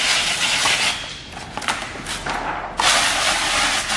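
Hand pump sprayer hissing as it mists slip solution onto the adhesive side of paint protection film. There are two long sprays, the second starting about three seconds in, with a couple of sharp clicks between them.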